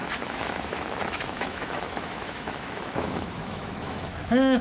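Steady rain falling. A brief vocal cry comes near the end.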